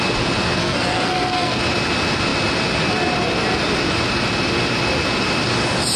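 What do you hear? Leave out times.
Steady rushing roar of water pouring over a dam spillway into the river below.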